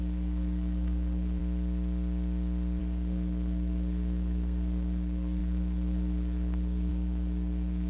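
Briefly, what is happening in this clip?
Steady electrical mains hum with its stack of overtones over a faint hiss.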